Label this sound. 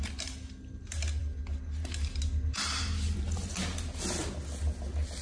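ratchet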